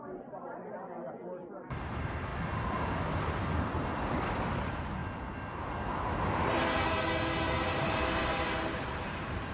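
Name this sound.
laundromat machines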